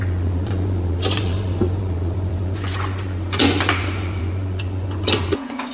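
Scattered light clicks and knocks of a metal LED light bar, its bracket and cable being handled and positioned, over a steady low hum that cuts out shortly before the end.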